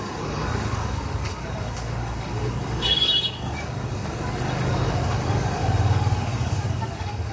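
Street traffic: motorbike engines running past with a low rumble that swells about five seconds in, and a short, high horn beep about three seconds in.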